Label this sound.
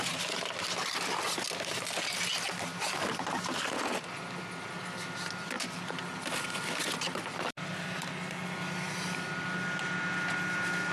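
paper rustling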